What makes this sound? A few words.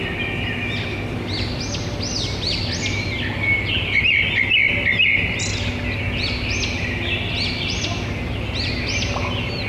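birds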